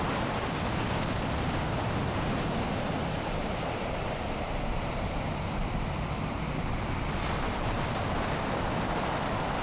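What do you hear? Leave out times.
Pacific Ocean surf breaking on the shore.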